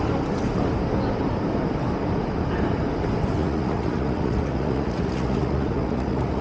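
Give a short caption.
Underground metro station ambience: a steady low rumble of machinery and ventilation, with a faint high whine.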